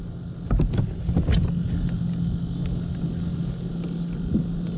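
A steady low hum with wind and water noise, and two sharp knocks on the plastic kayak about a second and a second in, as the angler shifts to kneel while fighting a fish.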